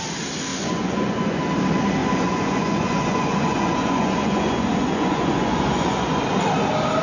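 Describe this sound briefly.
MARTA rapid-transit train standing at an underground platform with its equipment running steadily.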